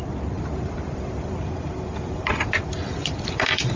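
A few small clicks and scrapes from a pen and a steel rule being handled on a cutting mat, clustered in the second half, over a faint low rumble.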